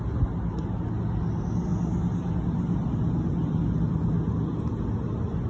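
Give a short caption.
Outdoor ambience: a steady low rumble.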